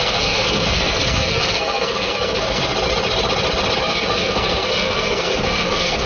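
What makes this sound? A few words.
car starter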